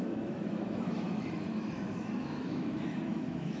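Steady low rumble of indoor background noise, with a faint murmur of voices mixed in.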